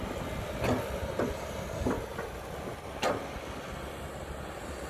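Tracked excavator's diesel engine running steadily at work, with a few sharp knocks from the machine, the loudest about a second in and just past three seconds.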